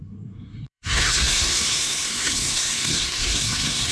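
Water running steadily from a tap into a stainless steel sink, with a hand rinsing under the stream. It starts suddenly about a second in, after a moment of quiet.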